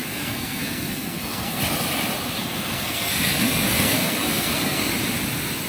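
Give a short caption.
Sea surf breaking and washing up a sandy beach, with wind rumbling on the microphone.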